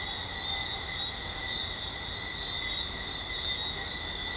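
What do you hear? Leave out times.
Dense night chorus of Jamaican treefrogs: a steady high-pitched trill.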